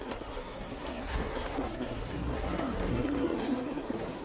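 Giant Reign E+1 electric mountain bike riding a dry woodland dirt trail: wind rumble on the microphone and tyres rolling over dirt and leaf litter, with a few sharp knocks and rattles from the bike over bumps.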